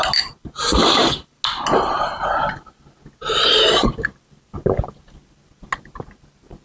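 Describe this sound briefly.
Close-miked mouth sounds of a man eating bakso meatball soup: a run of noisy slurps and sharp breaths in, a few with a short hum, and small clicks of cutlery in between.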